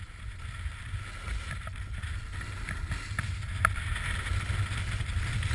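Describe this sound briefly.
Wind rushing and buffeting over a GoPro's microphone at downhill speed, mixed with the hiss and scrape of skis and a snowboard sliding on packed snow.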